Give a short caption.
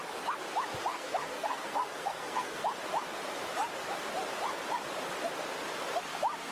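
Rushing water of a rocky stream spilling over low cascades, a steady hiss.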